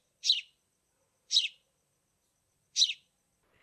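A small bird chirping: four short, high chirps spaced unevenly over a few seconds.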